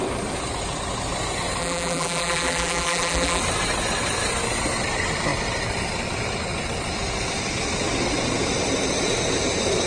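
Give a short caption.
Honda Amaze's four-cylinder diesel engine idling steadily while it runs through an engine decarbonisation treatment.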